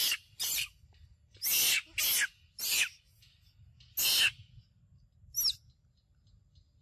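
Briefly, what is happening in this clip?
Young long-tailed macaque screaming.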